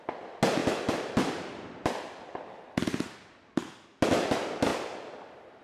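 Aerial fireworks going off: about a dozen sharp bangs, some coming in quick rattling clusters, each trailing off in a fading echo. The bangs stop about four and a half seconds in and the last one dies away.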